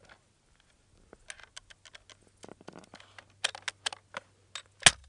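Clicks and rattles of a High Standard 10B semi-automatic 12-gauge bullpup shotgun's action being worked by hand, then one sharp knock near the end as the butt is struck down to force the bolt closed. The action will not close on its own: a hammer pin is working out and blocking the lifter.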